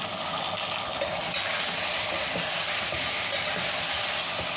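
Diced tomatoes, potato and bottle gourd pieces sizzling in hot spiced oil in a pressure cooker while a metal spoon stirs them, with light scrapes and taps of the spoon against the pot. The sizzle grows louder about one and a half seconds in.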